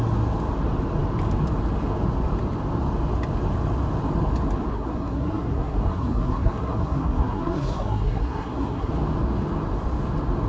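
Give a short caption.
A car driving, heard from inside the cabin: steady engine and tyre rumble.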